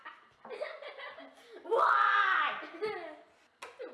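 Boys laughing and giggling, with a loud, drawn-out vocal outburst about two seconds in and a sharp click near the end.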